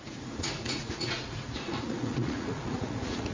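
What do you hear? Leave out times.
A handful of short, light clicks and knocks over a steady low hum.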